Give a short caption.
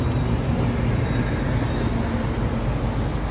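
City street traffic: a motor vehicle's engine running with a steady low hum over the rumble of road noise.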